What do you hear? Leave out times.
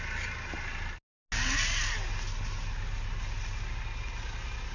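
Off-road 4x4's engine running at low revs, a steady low rumble.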